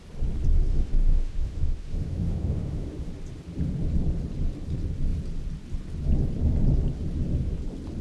Wedmore, Somerset, UK - Big Thunder Storm
My Daughter woke me at 2.00 am to tell me about an amazing thunder storm. I watched the most spectacular show for a full hour !! Here are the best bits, recorded on a 744 with a KFM6